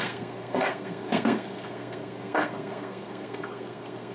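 A measuring cup scooping sugar from a plastic bin and tipping it into a stainless steel saucepan: a handful of short knocks and scrapes, the loudest a little under one and a half seconds in.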